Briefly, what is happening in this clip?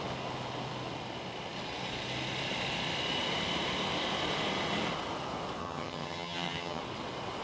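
Heavy wind rush on the camera while riding a KTM 1290 Super Adventure at road speed, with its V-twin engine running underneath.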